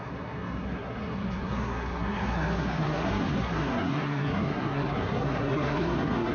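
A car engine running nearby, getting louder about two seconds in and then holding a steady low hum over a rushing noise.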